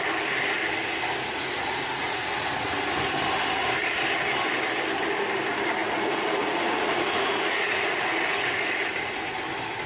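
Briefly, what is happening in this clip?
Postwar Lionel O-gauge toy trains running on tinplate track: a steady motor whir and wheel rumble.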